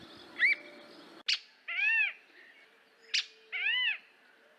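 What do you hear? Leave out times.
Squirrel cuckoo calling.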